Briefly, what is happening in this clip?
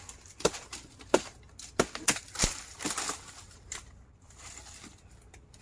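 Machete hacking at dry nipa palm fronds and stalk debris: sharp chopping strikes at irregular intervals, with crackling and rustling of dry leaves as they are cut and pulled away.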